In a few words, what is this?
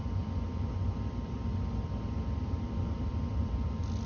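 inducer motor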